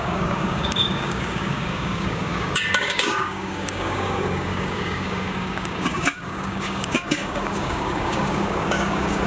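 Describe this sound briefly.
Steady roadside traffic noise, with a few sudden knocks and clinks of steel pots and serving spoons.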